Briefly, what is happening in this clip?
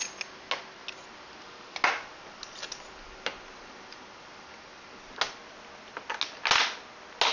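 Stainless steel parts of a Congestus V2 tube mod and a battery being handled and set down on a tabletop: a string of sharp metallic clicks and knocks.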